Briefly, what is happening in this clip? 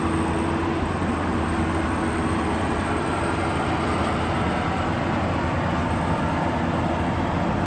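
Maxxi Bimo rice combine harvester running as it harvests: its engine and threshing machinery keep up a loud, steady drone with a sustained mid-pitched whine.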